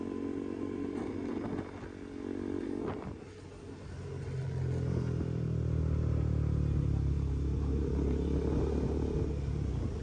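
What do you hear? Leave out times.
KTM RC 200's single-cylinder engine through a modified exhaust, pulling through the gears while riding.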